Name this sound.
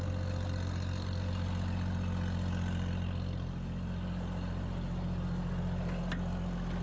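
tractor engine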